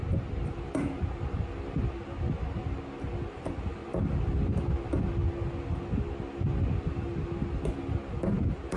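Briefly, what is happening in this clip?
About a dozen sharp taps and knocks close to the microphone at uneven intervals, a few of them louder, over a steady low hum.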